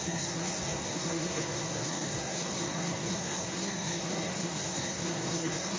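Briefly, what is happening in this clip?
Fracino Roastilino fluid-bed coffee roaster running: a steady blower hum and rush of hot air, with coffee beans rattling in the roasting chamber.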